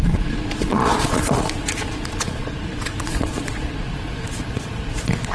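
Sealed iPhone X box being picked up and handled on a stone countertop: two soft knocks about half a second in, then faint handling noise.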